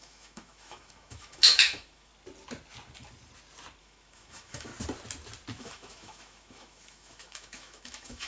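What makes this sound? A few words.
clicker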